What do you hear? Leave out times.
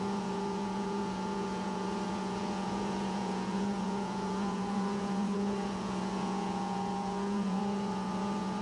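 CNC milling machine cutting a pocket with an end mill under flood coolant: a steady cutting hum with a constant low tone and higher whines, over an even hiss from the coolant spray and flying chips.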